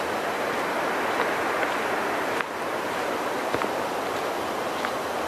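Steady rain falling on the forest, an even hiss with scattered single drip ticks.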